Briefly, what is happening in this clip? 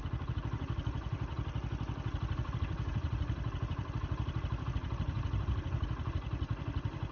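A vehicle engine idling steadily.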